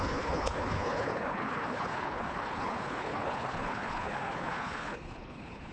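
Road traffic on the Brooklyn Bridge roadway: a steady rush of passing cars. It cuts off abruptly about five seconds in, giving way to a quieter city street hum with a faint steady whine.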